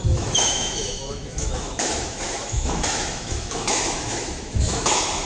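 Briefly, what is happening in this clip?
Squash rallies in a reverberant court: the ball struck sharply by rackets and thudding off the walls and glass, again and again, with athletic shoes squeaking on the wooden floor.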